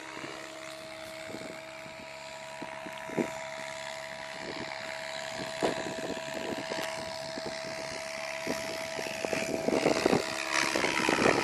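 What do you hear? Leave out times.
SAB Goblin electric RC helicopter in flight: a steady whine from its rotor head and motor, held at one pitch by the VBar governor.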